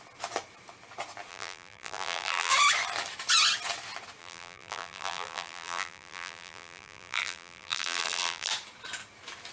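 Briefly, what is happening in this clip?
Packing tape pulled off the roll in several short pulls while a cardboard shipping box is sealed, with quieter rustling and handling in between.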